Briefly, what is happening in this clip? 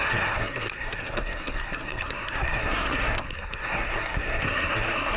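Axial Yeti electric RC rock racer driving over rough grassy ground, picked up by a camera mounted on the truck: a dense rush of drivetrain, tyre and terrain noise.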